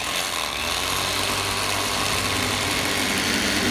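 Electric fillet knife running steadily with a constant motor buzz as its reciprocating blades cut along the back of a bullhead.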